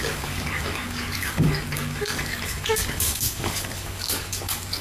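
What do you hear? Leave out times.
Belgian Shepherd puppies play-fighting, with irregular soft clicks and scuffles of mouths, paws and claws.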